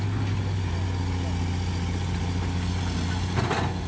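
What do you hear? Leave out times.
Excavator diesel engine running steadily.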